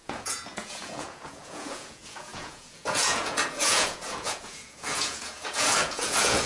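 Shovel blade scraping and digging into dry, stony soil. About half a dozen rough scraping strokes begin about two and a half seconds in, after quieter shuffling.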